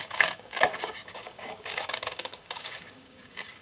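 Scissors snipping through a book-paper flower shape, cutting off petals: several short, faint snips spaced unevenly.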